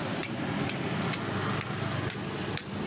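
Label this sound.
fish scaling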